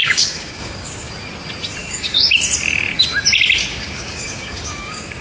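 Baby chicks peeping: a few short high chirps at the start, then a cluster of chirps in the middle.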